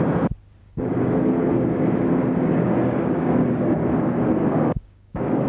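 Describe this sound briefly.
Fishing trawler's diesel engine running with a steady drone, broken by four short dropouts where the recording stops and restarts.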